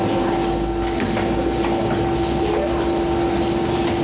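Demtec 2016EVO automatic potting line running: conveyor belts and their electric gear motors give a steady mechanical hum with two steady tones over a rushing noise. A sharp click comes a little over a second in.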